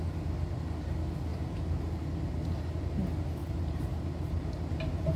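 Steady low hum, with a few faint short clicks near the end.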